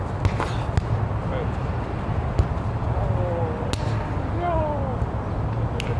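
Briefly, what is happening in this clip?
A volleyball being struck during a rally on a sand court.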